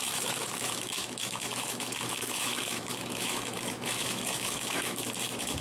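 Plastic fortune cookie wrappers crinkling and tearing as they are unwrapped by hand, a dense rustle full of small crackles.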